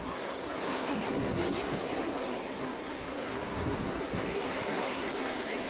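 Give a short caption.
Small waves washing and splashing against the rocks of a breakwater, with wind buffeting the microphone.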